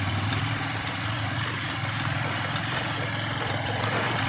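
Motorcycle engine running steadily, a low hum heard from on the bike, growing a little louder near the end.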